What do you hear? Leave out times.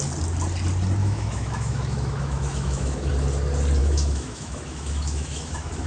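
Heavy rain falling hard and steadily, a continuous hiss of water.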